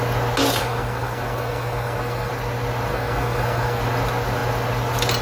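Metal lathe running steadily, its spindle and chuck spinning with a constant hum while the tool takes a light 10-thou cut on the workpiece. A single sharp clack comes a little over half a second in, and a few faint ticks near the end.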